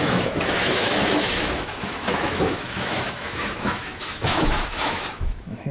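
Rustling, scraping and crinkling of the packaging as a flat-pack furniture box is unpacked: cardboard, paper and plastic wrap handled, with a longer hiss about a second in. The noise dies away shortly before the end.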